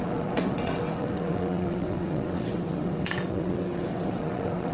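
Forge blower running with a steady hum, feeding air to the coke fire for a welding heat. A few light metallic clinks of steel on the forge, the clearest about three seconds in.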